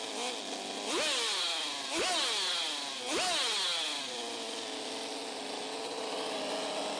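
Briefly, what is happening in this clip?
60cc MTC inline twin-cylinder model engine running steadily on a test bench.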